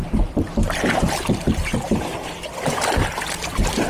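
A muddy shoe being scrubbed and rinsed in river water over the side of a boat: irregular splashing and sloshing with short knocks and thumps.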